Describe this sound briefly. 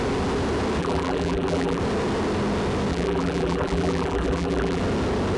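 Twin-turbocharged 515 ci big-block Merlin V8 in a 1953 Studebaker land-speed car running at high speed, heard from inside the car as a steady, loud rush of wind and engine noise with no change in pitch.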